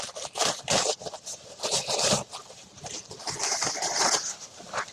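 White wrapping paper crinkling and rustling as hands unfold it to unwrap a package, in irregular bursts with louder crackles about a second in, near the middle and near the end.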